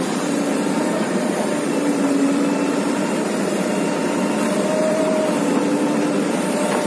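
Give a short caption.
JCB 3DX backhoe loader's diesel engine running steadily under hydraulic load while digging, its drone wavering a little in pitch.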